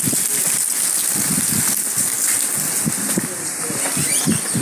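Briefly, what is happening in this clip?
Water gushing from an outdoor tap into a cut-open plastic bottle.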